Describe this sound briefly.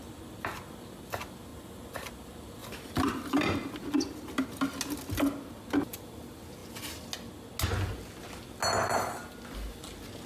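Kitchen prep handling sounds.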